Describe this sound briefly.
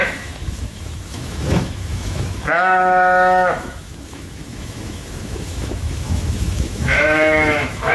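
Sheep bleating.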